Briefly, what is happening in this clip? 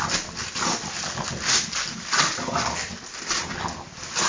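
A bulldog worrying a shiny wrapped present, the wrapping crackling and rustling in quick irregular bursts, mixed with sounds from the dog itself.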